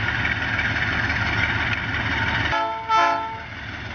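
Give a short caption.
Diesel locomotive of a ballast train running steadily.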